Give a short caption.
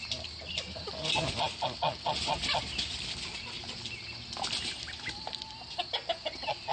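Ducks calling: a few single calls.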